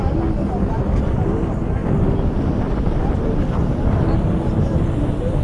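Steady low rumble of motorboat engines on a river, with churning water and a faint murmur of voices.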